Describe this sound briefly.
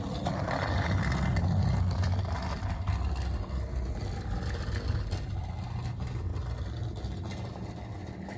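Battery-powered toy train engine running on plastic track: the small electric motor and gears whir while the wheels rattle over the track joints, growing louder and fading as the train comes near and goes away.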